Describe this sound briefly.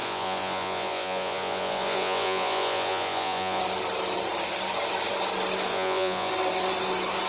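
Bissell PowerForce Helix upright vacuum cleaner running steadily while pushed back and forth over carpet, a high steady whine over its motor hum.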